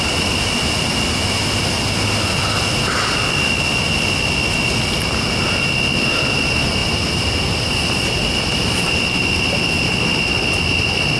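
Night chorus of crickets: a steady, unbroken high trill over a low background rumble, with a brief soft sound about three seconds in.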